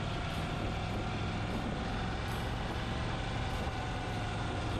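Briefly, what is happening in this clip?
Motorcycle engine running at a steady cruise under wind and road noise, with a droning tone whose pitch slowly rises and falls as the speed changes.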